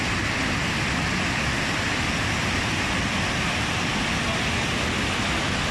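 Trevi Fountain's water cascading into its basin, a steady even rush.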